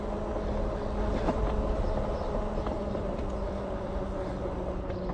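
Fat-tire e-bike on the move, its VeeMoto E-Huntsman 20×4 tires rolling on the trail: a steady low rumble of tire and wind noise with steady whining tones from the drive, and a light knock about a second in.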